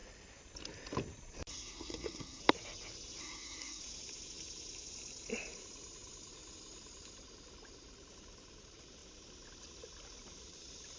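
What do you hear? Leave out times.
Knocks, clicks and bumps of an angler handling fish and tackle in a small fishing boat.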